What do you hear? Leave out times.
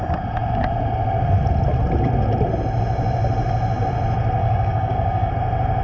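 Steady mechanical hum with a droning tone, heard underwater beside a big container ship's hull and propeller.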